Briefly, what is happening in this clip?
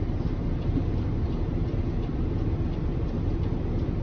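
Hiroden city bus running steadily on the road, heard from inside the cabin at the front: an even engine hum with road and tyre noise.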